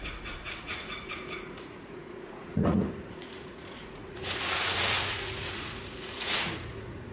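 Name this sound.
knife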